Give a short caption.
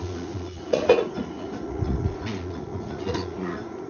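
Wooden spatula scraping and stirring chopped onions and green chillies in a non-stick frying pan over a faint sizzle.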